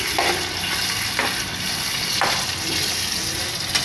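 Chicken pieces and freshly added tomato paste sizzling in a frying pan while being stirred with a spatula. The spatula knocks sharply against the pan four times, about once a second.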